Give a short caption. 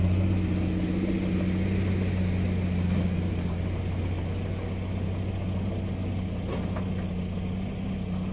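Diesel engine of heavy earthmoving machinery running steadily, a low hum that slowly fades over the span, with a few faint knocks from the work.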